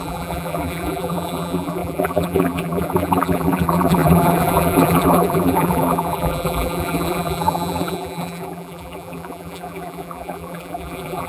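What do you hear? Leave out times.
Scuba regulator breathing underwater.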